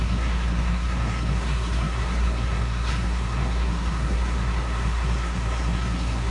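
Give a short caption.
Fire engine's engine running steadily at idle, a constant low drone with a thin steady whine above it.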